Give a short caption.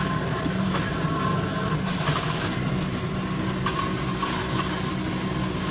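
Steady mechanical drone, like an engine or motor running.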